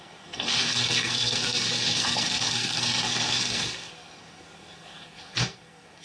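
Portable twin-tub washer's wash-tub pulsator running for about three seconds, the motor humming as it churns a little water to dissolve powder detergent, then stopping abruptly. Two sharp clicks follow near the end.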